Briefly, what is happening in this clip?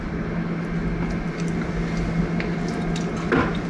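Wooden spatula stirring cooked black beans in the stainless-steel inner pot of an Instant Pot.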